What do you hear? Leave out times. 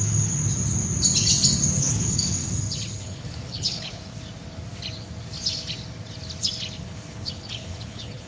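Night-time nature ambience: crickets trilling steadily, with many short, high chirps over them.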